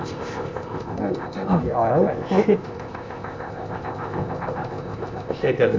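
Shaking table running under a balsa-wood model tower during a vibration test: a steady mechanical hum with a fast, dense rattle.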